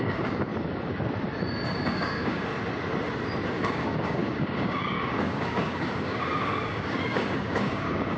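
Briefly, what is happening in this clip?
Passenger train running through a rail tunnel, heard from an open carriage doorway: a loud, steady rumble of wheels on rails, echoing off the tunnel walls.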